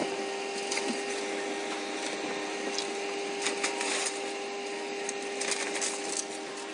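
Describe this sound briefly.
Cat 340 hydraulic excavator tearing down a brick house with a demolition grapple: the machine's steady hum runs under repeated cracks and crashes of splintering wood and falling debris.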